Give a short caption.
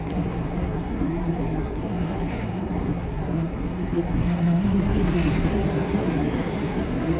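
Scania L94UB bus heard from inside its cabin while driving: a steady low drone of the rear-mounted diesel engine and road noise, with a drivetrain whine that rises in pitch a few times as it accelerates.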